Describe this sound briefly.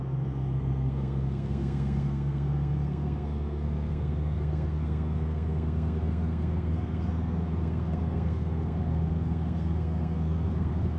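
Engine and road noise heard inside the cab of an old car driving at a steady speed. The engine's drone holds steady, its pitch rising a little a couple of times.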